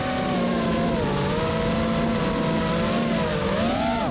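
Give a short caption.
GEPRC Mark 5 FPV quadcopter's brushless motors whining in flight.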